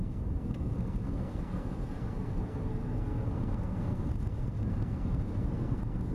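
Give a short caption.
Car driving on a paved road, heard from inside the cabin: a steady, loud low rumble of tyres and engine, with some wind noise.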